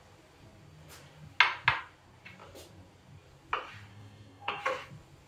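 Kitchen knife chopping peeled whole tomatoes on a plastic cutting board: a handful of irregular knocks as the blade strikes through to the board.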